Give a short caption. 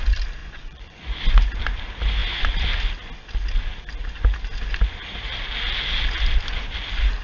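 Mountain bike riding fast down a rocky dirt trail, heard from a rider-mounted action camera: wind buffets the microphone in a low rumble over the hiss of the tyres on the trail, with the bike rattling and knocking sharply over bumps.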